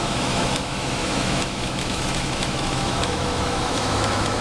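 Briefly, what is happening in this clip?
Bus interior at motorway speed: steady engine hum with tyre and road noise, heard through the cabin.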